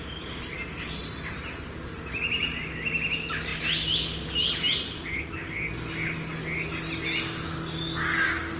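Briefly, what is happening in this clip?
Birds chirping and singing, many short quick calls overlapping throughout, over a low steady hum.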